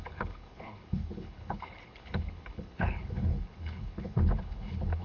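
Irregular low thumps and knocks from the plastic kayak hull carrying the camera as it is bumped and rocked. The loudest thump comes about four and a half seconds in.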